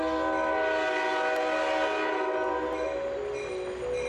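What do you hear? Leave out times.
Railroad train rumbling.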